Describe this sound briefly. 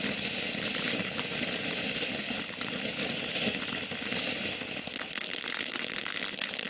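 Jake's Fireworks 'Frosty Mug of Beer' ground fountain spraying sparks with a dense crackle.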